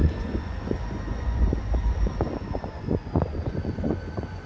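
EMD four-axle diesel locomotive approaching slowly at the head of a freight train, its engine giving a steady low rumble. Irregular knocks and clicks come from the wheels on the track.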